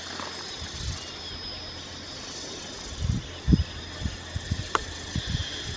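Hand digging in loose soil: dull, irregular thuds and scrapes as dirt is loosened with a bamboo stick and scooped out by hand, with a sharp click about four and a half seconds in, over a steady high background hiss.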